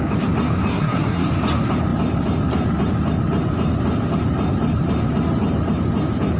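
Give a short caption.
Diesel locomotive's engine running steadily, heard close up from the locomotive's side walkway, with a few faint clicks.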